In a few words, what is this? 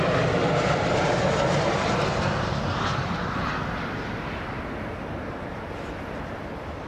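jet airliner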